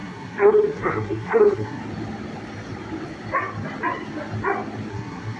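Dogs barking in short, sharp barks: three quick barks about half a second in, a run of four a little past the middle, and one more near the end.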